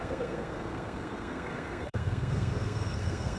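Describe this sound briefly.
Street traffic noise with a motor vehicle engine running.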